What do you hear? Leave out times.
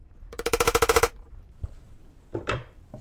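Mallet tapping a steel 1/4-inch square hole punch into a wooden chair back splat.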